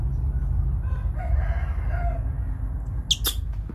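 A rooster crows once in the background, starting about a second in. Near the end come two short, sharp sounds a split second apart, louder than the crow, over a steady low rumble.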